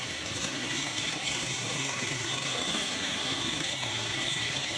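Steady small-engine drone with a thin, constant high whine over street noise, holding level without change.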